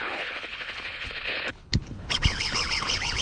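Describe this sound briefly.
Voice talking over a VHF marine radio, tuned to the Coast Guard channel.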